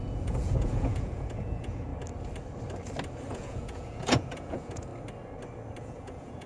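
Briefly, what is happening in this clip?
Inside a parked car's cabin, passengers climbing into the back seat.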